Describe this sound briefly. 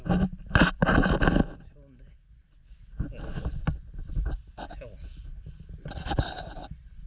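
Irregular rustling, scraping and splashing as hands work through wet seaweed and stones in shallow tidal water, in short bursts, over a steady low rumble of wind or handling on the camera.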